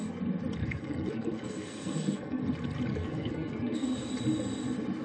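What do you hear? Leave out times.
Scuba divers breathing through their regulators underwater.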